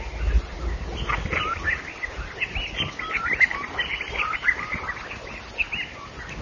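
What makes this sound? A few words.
wild dogs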